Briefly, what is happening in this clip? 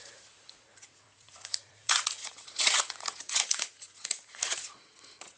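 A 2024 AFL Teamcoach trading-card pack's wrapper crinkling and tearing in the hands as it is opened and the cards are pulled out.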